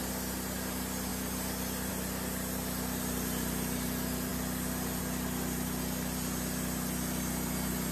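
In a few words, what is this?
sawmill engine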